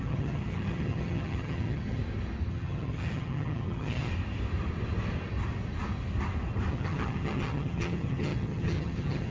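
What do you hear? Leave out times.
Freight train of railcars carrying trash containers rolling past: a steady low rumble of the cars.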